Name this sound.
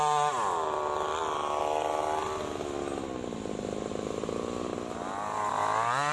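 chainsaw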